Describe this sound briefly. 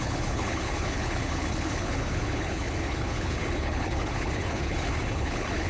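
Steady engine and road noise inside a moving truck's cab on a wet road.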